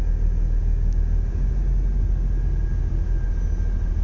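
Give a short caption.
Inside a Zhong Tong LCK6107H coach on the move: a steady low engine and road drone.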